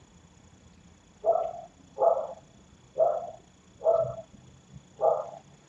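A dog barking, five short barks spaced about a second apart, starting about a second in.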